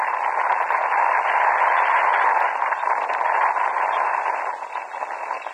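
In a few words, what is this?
ambient noise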